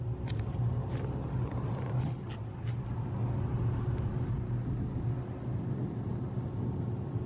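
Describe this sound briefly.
SDMO RES13EC gas generator's Kohler CH740 V-twin engine running steadily inside its soundproofed enclosure, a low even drone.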